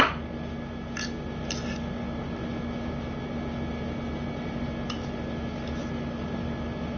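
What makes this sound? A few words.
utensils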